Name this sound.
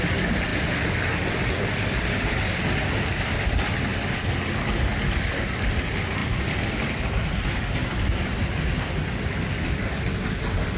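water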